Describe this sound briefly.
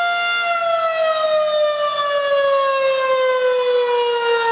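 Federal Signal 2001-130 rotating outdoor warning siren sounding the attack signal.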